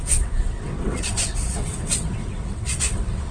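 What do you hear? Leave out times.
Large kitchen knife slicing through a peeled apple mango held in the hand: a quick, irregular run of short, crisp cutting clicks.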